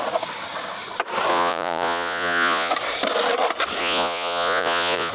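Skateboard wheels rolling on a concrete bowl, the roar rising and falling in pitch as the board carves up and down the transitions. Several sharp clacks of the board and trucks striking the concrete punctuate it, a cluster of them near the end.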